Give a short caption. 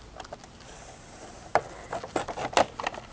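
Utility knife scoring down through a vinyl siding outside-corner trim piece, with short scraping strokes and scattered sharp clicks and snaps of the thin plastic as the cut strip is flexed and pulled away.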